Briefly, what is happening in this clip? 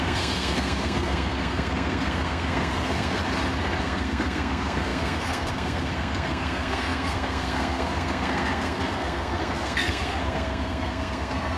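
A train rumbles along the track, its wheels clicking over the rails.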